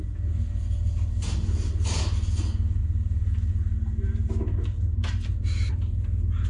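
Machinery running with a steady low hum and a faint higher tone over it, with a few short knocks and clatters of handling on top.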